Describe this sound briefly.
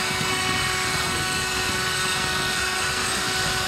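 Handheld electric wood router running steadily at full speed with a constant high whine, routing lettering into a cedar board.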